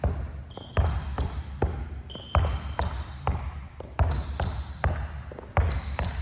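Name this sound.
basketball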